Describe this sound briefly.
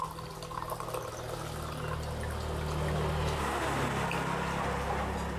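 A drink poured from a plastic jug into a glass mug.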